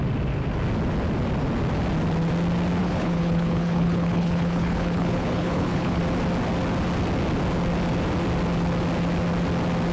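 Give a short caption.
Hangar 9 Ultra Stick RC plane's motor and propeller running at a steady pitch, heard over heavy wind rush on the wing-mounted camera.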